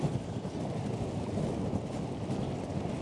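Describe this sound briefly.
Gusty wind blowing across the microphone: a steady, dense rushing rumble, with a fainter hiss above it.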